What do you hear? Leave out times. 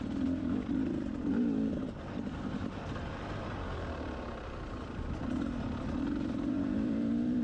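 Enduro dirt bike engine running under load on a trail, its pitch climbing and dropping repeatedly as the throttle is opened and closed, over a steady rumble of riding noise.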